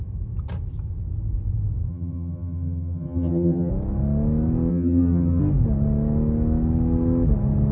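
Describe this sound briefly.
Audi SQ5's supercharged V6 under a hard full-throttle pull, heard from inside the cabin.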